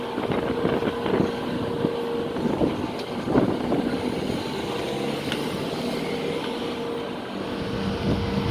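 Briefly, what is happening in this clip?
Street traffic: car engines running and moving slowly along the road over a steady hum.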